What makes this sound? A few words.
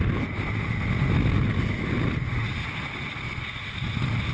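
wind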